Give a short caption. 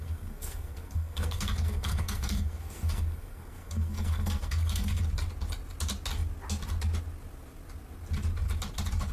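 Typing on a computer keyboard.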